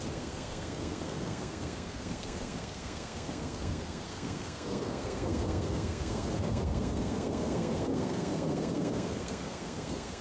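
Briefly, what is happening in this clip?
Steady rain with rolling thunder.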